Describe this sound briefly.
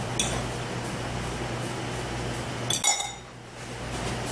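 Utensils clinking against ceramic dishes: a fork tapping a mixing bowl while scooping chicken filling.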